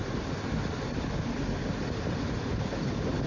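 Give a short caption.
Fiat M4 diesel railcar running along the track, heard at an open side window: a dense clatter of wheels and engine with wind noise.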